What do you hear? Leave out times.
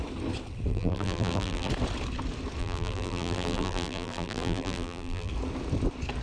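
Enduro mountain bike riding down a rooty dirt trail: tyres rolling over dirt and roots with the chain and frame rattling, a dense run of knocks and clatter.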